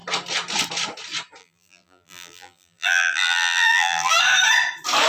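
Ayam ketawa (Indonesian laughing chicken) roosters: first a quick run of short clucking notes, then a loud crow about two and a half seconds in. A second crow starts near the end and breaks into a rapid stuttering run of notes.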